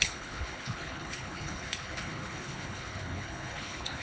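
Scattered light clicks of chopsticks against bowls and plates while eating, the sharpest one just after the start, over a steady faint hiss.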